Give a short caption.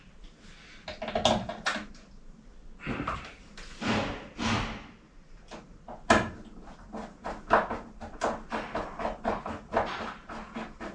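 Irregular knocks, clicks and scraping from hand work on the fittings of a hot water cylinder.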